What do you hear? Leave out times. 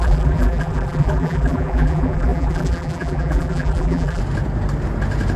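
Interior of a highway coach under way: the steady low drone of its engine and rolling road noise, heard from inside the cabin.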